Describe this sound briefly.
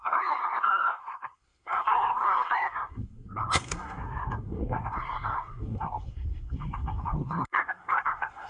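Geese honking, many calls overlapping.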